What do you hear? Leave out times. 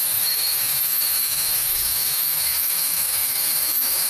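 Electric angle grinder with a wire wheel running steadily against a bicycle frame, stripping rusty paint to bare metal, with a high-pitched whine and hiss.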